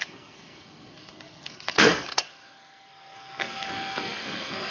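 A gas-powered concrete nail gun fires once, a single sharp bang about two seconds in as it drives a nail into asphalt, with a smaller click just after. From about three and a half seconds in, a steady whirring drone builds and carries on.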